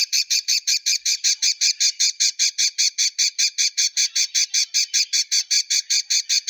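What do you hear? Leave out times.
Male budgerigar screaming inside a nest box.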